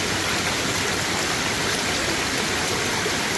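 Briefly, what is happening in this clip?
Shallow rocky stream running over rock slabs and between boulders in small riffles: a steady, even rush of water.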